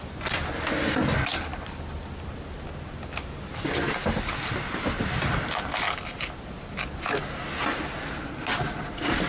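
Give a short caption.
Hands handling and pressing a clear plastic transfer-paper sheet with a vinyl stencil onto a wooden board: intermittent crinkling and rustling of the plastic sheet, with scattered light clicks and taps.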